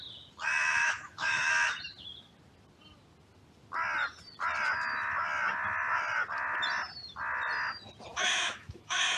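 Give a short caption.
Carrion crows cawing.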